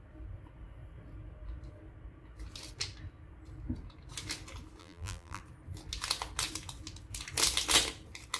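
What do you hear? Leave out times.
Clear plastic pen packaging being handled and torn open.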